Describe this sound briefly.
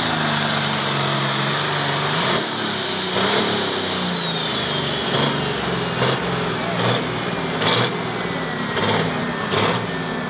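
A John Deere pro stock pulling tractor's turbocharged diesel engine runs at full load dragging a pull sled.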